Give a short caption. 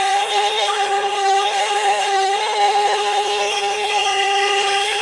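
Pothole patching truck's spray-injection machinery running with a loud, steady high-pitched whine while it blows patching material into a pothole.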